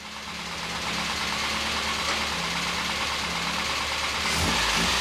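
Austin Metro's four-cylinder A-Series engine idling as it runs up to temperature, fading in over the first second and then running steadily, a little louder near the end.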